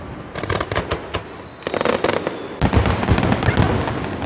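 Aerial fireworks shells bursting: a sharp bang at the start, scattered crackling reports over the next two seconds, then a rapid cluster of loud bangs about two and a half seconds in and another bang near the end.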